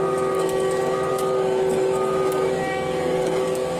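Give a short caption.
Cat 289D3 compact track loader's diesel engine and hydraulics running steadily, heard from inside the cab.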